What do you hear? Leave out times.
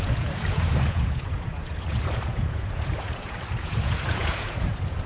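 Small waves of a calm sea lapping and washing up the sand at the water's edge.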